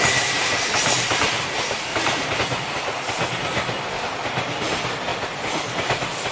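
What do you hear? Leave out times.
A JR Freight EF210 electric locomotive and its long rake of container wagons passing close by, with the wheels clattering over the rail joints in a steady rhythm.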